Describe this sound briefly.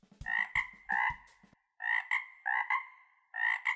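Frog croaking.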